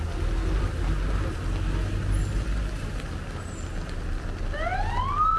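Low rumble of street traffic, then an emergency vehicle's siren winding up about four and a half seconds in: one rising tone that climbs quickly and then holds high.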